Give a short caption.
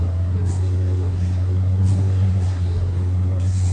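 Komatsu PC3000 mining excavator heard from inside its cab: a steady low diesel engine drone with the hydraulics working as it digs and swings to load a haul truck. Short hisses break in several times.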